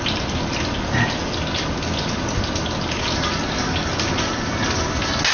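Halibut frying in a pan: a light, steady sizzle with small crackles. Near the end comes a single sharp, loud snap.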